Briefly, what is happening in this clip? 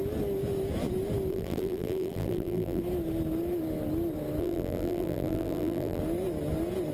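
ATV (quad) engine running hard while riding over sand, its pitch rising and falling with the throttle.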